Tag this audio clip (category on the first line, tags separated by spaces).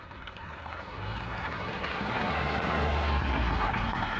Sound effects > Vehicles
car combustionengine driving